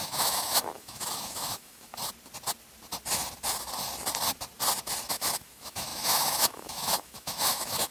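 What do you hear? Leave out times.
Staedtler Mars Lumograph Jumbo 8B graphite pencil writing Korean cursive on notebook paper. Quiet, irregular scratching strokes follow one another with brief pauses between letters.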